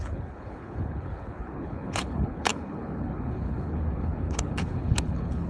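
Canon EOS 60D DSLR shutter firing again and again: sharp single clicks a second or two apart, with a quick pair near the end, over a steady low rumble.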